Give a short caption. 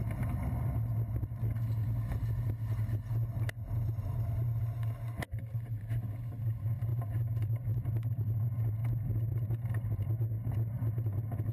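Steady low rumble of wind and road vibration picked up through a handlebar-mounted GoPro's sealed housing as the bicycle rolls along a wet street.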